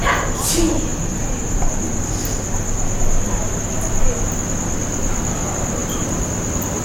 ESSE SOM FOI CAPTADO PARA ATIVIDADE DA DISCIPLINA DE SONORIZACAO, SOLICITADA PELA DOCENTE MARINA MAPURUNGA. EU CAPTEI O SOM DA RUA DA MINHA CASA.